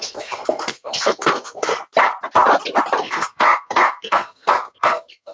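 A round of applause on a video call: several people clapping at once, heard through the call audio, with irregular claps that thin out near the end.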